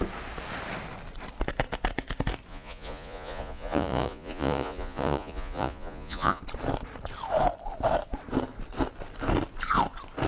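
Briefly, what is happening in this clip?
Close-miked biting and crunching of a block of white ice.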